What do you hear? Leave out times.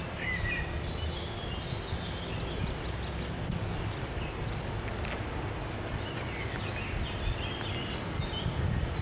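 Small birds chirping in short clusters of rapid calls over steady outdoor background noise, with a faint continuous hum underneath.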